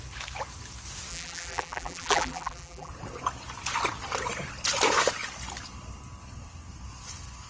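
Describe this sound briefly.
Water splashing and sloshing in irregular bursts as someone moves through shallow water.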